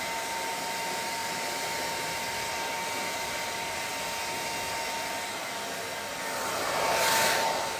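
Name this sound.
hair dryer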